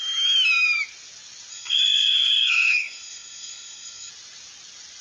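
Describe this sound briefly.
Northern goshawk nestling calling.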